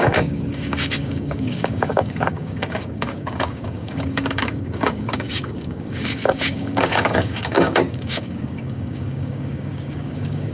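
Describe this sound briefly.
Hands working around a potted bonsai: rustling and crinkling of a plastic strip pulled away from around the pot, with scattered clicks and taps from handling the pot.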